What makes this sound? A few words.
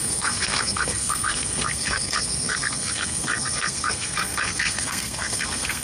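duck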